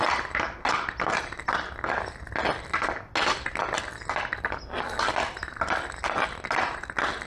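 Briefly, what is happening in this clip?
Hockey stick stickhandling a 6-ounce Fly Puck Pro dryland puck on concrete.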